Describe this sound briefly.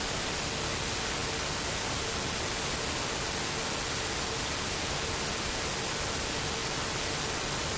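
Loud, steady static hiss like white noise.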